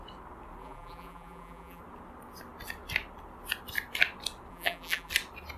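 A deck of tarot cards being shuffled by hand. After a quiet start, a run of short crisp card snaps begins about two and a half seconds in, roughly two a second.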